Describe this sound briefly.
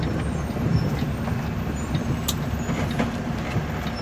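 Vehicle engine running with road noise, heard from inside the cab while driving slowly on a wet road.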